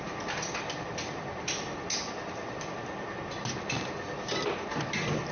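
Scattered small clicks and taps of metal tools on a circuit board, then a cluster of knocks and clatter as the aluminium chassis of the power unit is handled and lifted, over a steady background noise.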